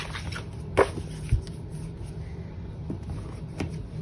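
A paper watercolour pad being handled and moved on a table: a soft rustle, a sharp tap about a second in and a dull thump just after, then a few faint ticks.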